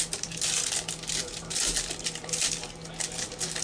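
Plastic crinkling and rustling as trading cards are handled in their sleeves and packaging, a string of short crackles with the loudest about two seconds in.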